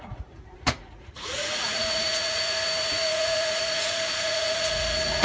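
Small electric balloon inflator: a click, then its motor spins up and runs with a steady whine and rush of air for about four seconds, filling a long balloon, and winds down as it is switched off with a click near the end.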